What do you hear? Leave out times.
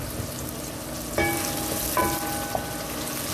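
Chopped onions sizzling steadily as they fry in hot oil in a nonstick pan. A wooden spatula stirs them.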